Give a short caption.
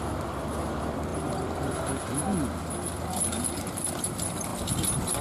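Hoofbeats of a four-pony team pulling a marathon carriage, with people's voices and calls in the background.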